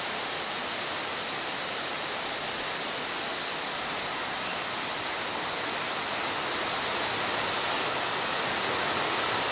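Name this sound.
rain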